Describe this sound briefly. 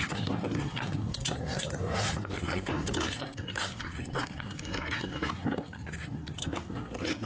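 A person eating saucy instant noodles: chewing and slurping, with many wet mouth clicks and smacks.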